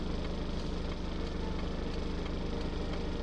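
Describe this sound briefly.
Car engine and road noise heard from inside the cabin while driving: a steady low hum with a few faint clicks.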